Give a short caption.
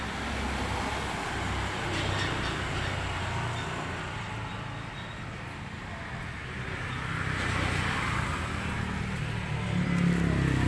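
Steady low rumble of road traffic, with swells of rustling and fluttering as a dove is grabbed by hand inside a wooden cage.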